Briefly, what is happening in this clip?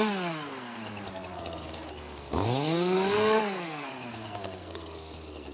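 Stihl two-stroke chainsaw cutting pine limbs.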